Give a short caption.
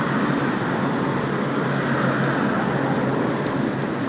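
Steady street traffic noise, with scattered quick ticks of feral pigeons' beaks pecking at banana chips on stone paving.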